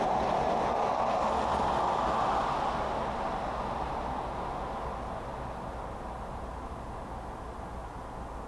Goss - Grove, Boulder, CO, USA - Bedroom Window